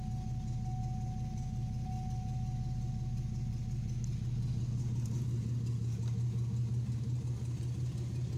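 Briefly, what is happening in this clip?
2004 Pontiac Grand Am's 3.4-litre 3400 pushrod V6 idling steadily, a low even hum with no revving.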